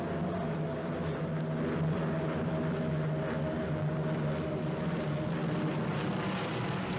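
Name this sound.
aircraft engine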